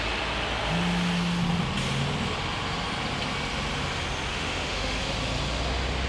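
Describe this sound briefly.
City bus engine running with street traffic noise, a steady low hum.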